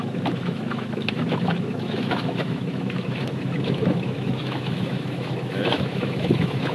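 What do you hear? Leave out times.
Water sloshing and splashing around a capsized Sabot sailing dinghy as it is pulled upright.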